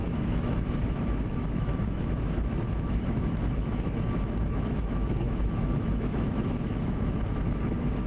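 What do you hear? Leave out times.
Steady road noise of a car driving along a wet highway: tyre roar on the wet pavement and engine hum, with a faint steady high whine, heard from inside the car.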